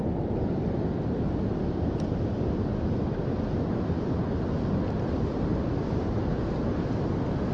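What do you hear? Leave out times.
Fast-flowing river water rushing past, a steady loud wash with no breaks.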